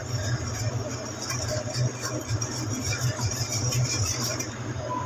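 Wire whisk beating a thick yogurt-and-spice marinade in a glass bowl: faint, quick, irregular clicking and scraping of the wires against the glass.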